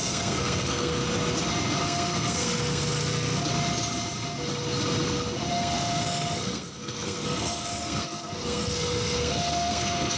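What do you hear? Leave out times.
Argo Bromo Anggrek express train passing over a level crossing: a loud, steady rush of wheels on rail as the coaches go by. Behind it the crossing's warning signal sounds, two tones alternating evenly throughout.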